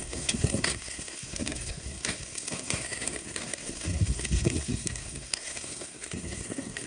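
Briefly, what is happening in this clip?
Wagyu beef steak sizzling and crackling on a mesh grill over a butane cassette gas burner, fat dripping into the flame and popping irregularly.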